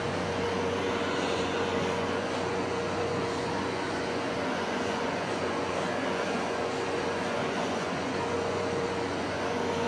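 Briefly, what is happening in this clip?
A Hoover Power Max upright carpet cleaner runs steadily while it is pushed back and forth over a rug.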